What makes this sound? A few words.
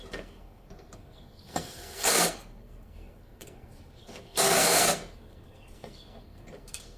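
drill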